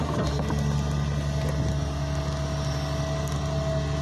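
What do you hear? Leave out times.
Caterpillar 320D excavator's diesel engine running steadily under load while the bucket digs into soil.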